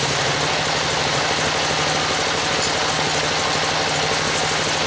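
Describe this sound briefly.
Band sawmill running steadily, its blade sawing lengthwise through a teak slab as the slab is fed through.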